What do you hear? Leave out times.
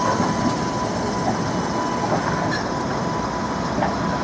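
Tatra T5C5 trams, a coupled pair, running past on the rails.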